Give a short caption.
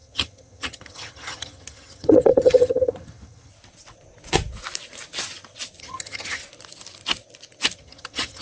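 Glossy slime being squeezed, folded and pressed by hand, crackling and clicking in dense runs as it is worked.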